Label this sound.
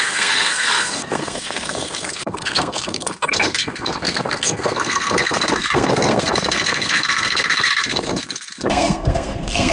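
hammer drill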